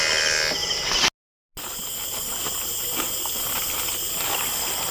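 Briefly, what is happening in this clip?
Night chorus of insects such as crickets, a steady high trilling, with a fainter steady tone with overtones coming and going.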